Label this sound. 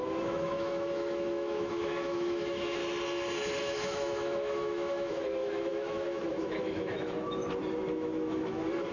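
steam train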